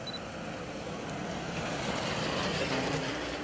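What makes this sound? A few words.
cars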